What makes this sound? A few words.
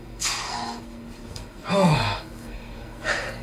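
breathing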